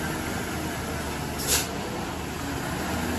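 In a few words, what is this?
truck engine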